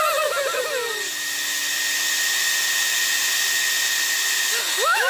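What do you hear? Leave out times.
A loud, steady whirring hiss like a small appliance running.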